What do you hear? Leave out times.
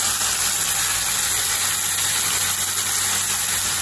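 Marinated prawns and squid sizzling in a hot stainless-steel pan.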